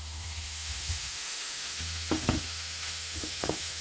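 Paneer cubes dropped into a pan of hot melted butter, sizzling, the hiss building over the first second as the pieces hit the fat. A few soft knocks about two and a half seconds in and again near the end.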